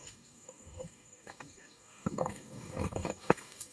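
Footsteps on a dirt trail, irregular steps and scuffs, over a steady high-pitched insect buzz.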